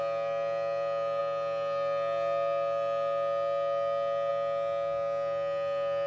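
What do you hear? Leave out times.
Federal Signal Thunderbolt 1003 siren sounding a steady full-alert tone, holding one pitch and one level throughout. Its broken rotator leaves the horn fixed, so the sound does not swell and fade as it would when rotating, and its blower is wonky sounding.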